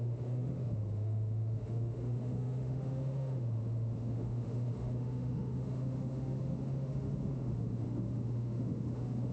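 Honda Africa Twin's parallel-twin engine running steadily while the motorcycle is ridden along the road. The engine note eases down slightly a couple of times.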